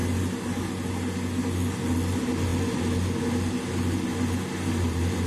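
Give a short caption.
A road roller's diesel engine running steadily and loudly, with a constant low hum that keeps the same pitch throughout.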